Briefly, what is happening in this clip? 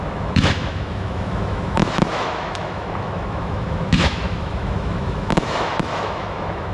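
Low-noise wedding fireworks display.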